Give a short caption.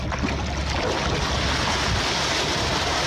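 Wind on the microphone and rushing, splashing water.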